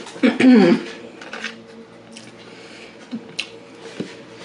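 A brief vocal sound from the eater in the first second, followed by quiet mouth and handling sounds: a few small clicks and crinkles as a chicken nugget is picked out of its cardboard box. A faint steady hum runs underneath.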